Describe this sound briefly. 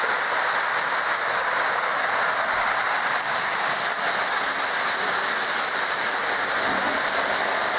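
Several Lionel O-gauge electric model trains running on three-rail track close by, their wheels and running gear making a steady, even rushing rumble.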